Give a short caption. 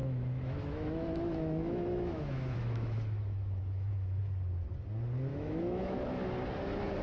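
Off-road ATV or UTV engine under riding throttle.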